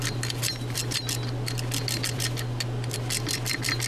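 Ratchet wrench clicking in quick, uneven runs as the bolts of a connecting rod cap are run down over Plastigage to check rod bearing clearance, over a steady low hum.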